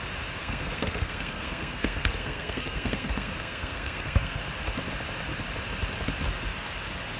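Irregular light clicks of typing on a computer keyboard, starting about half a second in and stopping near the end, over a steady background hiss.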